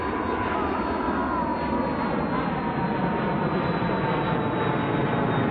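Cessna Citation 560XL business jet climbing out after takeoff: a steady roar from its twin turbofans, with a high whine that slowly falls in pitch as it passes.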